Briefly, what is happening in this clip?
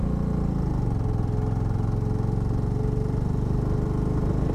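Motorcycle engine running on the move, its pitch rising and falling with the throttle.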